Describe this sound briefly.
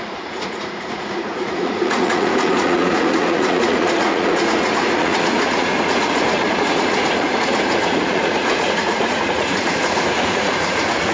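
Freight wagons rolling past close, their wheels clacking over the rail joints.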